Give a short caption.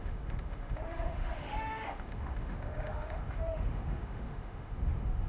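Wind buffeting the microphone, a steady low rumble.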